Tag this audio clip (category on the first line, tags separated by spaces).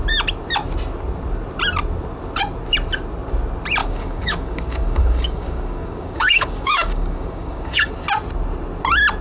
Sound effects > Objects / House appliances
Blue-brand dry-erase-marker marker dry-erase foley squeak dry erase Blue-Snowball